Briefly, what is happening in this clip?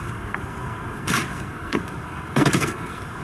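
Irregular sharp knocks and taps from a black plastic pot being knocked and lifted off its mound of compost.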